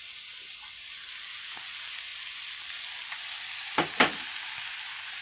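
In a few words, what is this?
frying food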